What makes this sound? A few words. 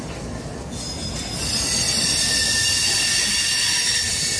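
freight train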